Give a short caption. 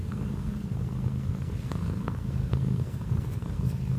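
Domestic cat purring steadily and faintly, a continuous pulsing low rumble.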